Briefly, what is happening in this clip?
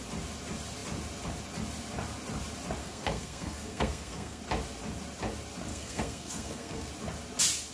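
Treadmill belt and motor running with a steady hiss and low hum, under regular footfalls of running shoes landing on the moving belt.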